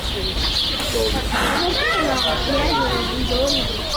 Berliner Zoo - disturbed seal
the seal was trying to convince the other seals to play with it and was very disappointed that they wouldn